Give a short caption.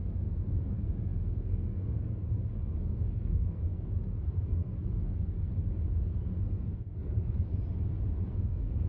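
A car driving along the road: a steady low rumble of tyres and engine.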